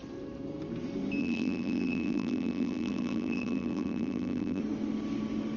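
UV LED curing control system of a UV flatbed printer switched on: its water-cooling unit starts with a hum that rises in level and slightly in pitch over the first second, then runs steady. A couple of short high beeps come a little over a second in and again a few seconds later.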